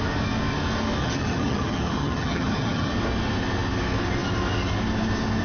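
Steady rumbling background noise with a low hum running through it and a few faint clicks.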